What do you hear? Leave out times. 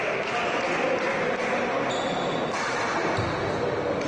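Echoing sports-hall sound of a basketball game: indistinct voices of players and people courtside, with many short, high squeaks of basketball shoes on the wooden court floor.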